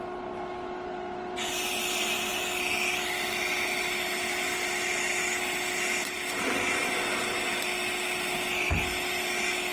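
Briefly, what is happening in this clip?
DC TIG welding arc tacking two pieces of flat metal with the torch alone, no filler rod.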